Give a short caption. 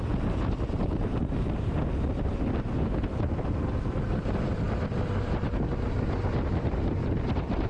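Steady wind noise on the microphone of a moving motorcycle, with the motorcycle's engine faintly running underneath.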